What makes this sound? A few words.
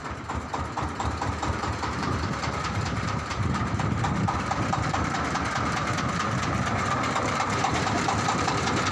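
truck engine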